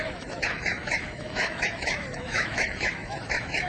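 Steady rhythmic hand clapping by a group of men, with chanting voices faintly underneath.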